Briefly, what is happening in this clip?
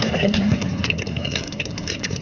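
Wet mouth sounds of people eating ripe mango: many small sharp smacks, slurps and clicks of lips and chewing, over a low steady hum.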